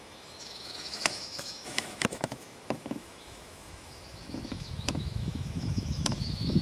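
Small birds trilling in a pine forest, with a few sharp clicks in between. A low rumble builds through the second half and is loudest near the end.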